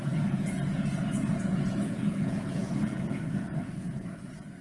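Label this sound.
rumble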